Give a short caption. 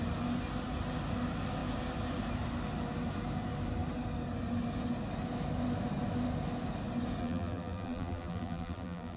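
New Holland 2100 self-propelled forage harvester running under load, chopping corn and blowing silage, a steady machine noise with a constant hum.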